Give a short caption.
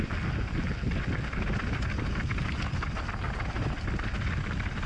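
Wind rushing over a mountain biker's camera microphone at speed, with the bike rattling and clattering over a rough downhill trail.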